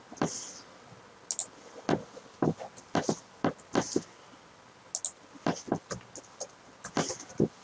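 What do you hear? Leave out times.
Computer keyboard keys clicking in slow, irregular keystrokes, single or in short runs with pauses between.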